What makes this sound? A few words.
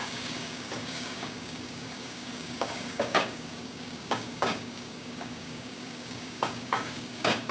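frying pan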